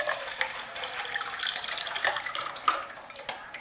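Wet semolina-and-green-pea batter pouring from a glass bowl into a nonstick pan of warm oil, with a soft hiss that fades after about three seconds. A spoon scrapes and clinks against the bowl, with a sharp clink near the end.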